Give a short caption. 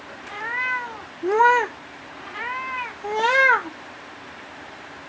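Domestic cat meowing.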